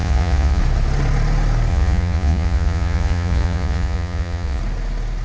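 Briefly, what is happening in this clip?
Waterfall rushing as a steady wash of noise.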